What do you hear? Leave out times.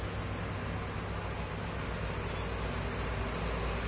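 Road traffic heard from a moving vehicle: a steady engine drone with road and wind noise, and vehicles passing by a few times.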